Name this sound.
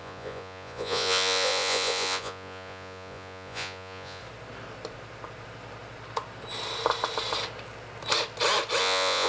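drill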